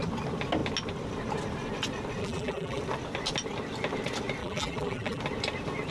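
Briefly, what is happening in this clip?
Wooden chopsticks clicking against porcelain bowls and plates during a meal, in sharp separate clicks scattered throughout.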